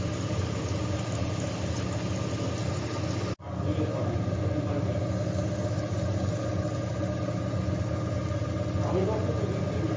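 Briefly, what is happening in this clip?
A vegetable omelette frying in oil in a non-stick pan: a steady sizzle.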